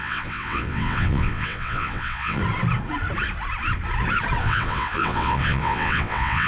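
Fishing reel being wound steadily as a hooked fish, a coral trout, is hauled up from the reef bottom, over a low rumble and many wavering high-pitched tones.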